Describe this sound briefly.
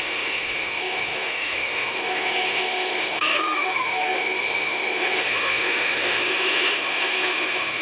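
Bandsaw running and cutting a thick softwood board along curved lines: a steady hiss of the blade through the wood over the machine's hum.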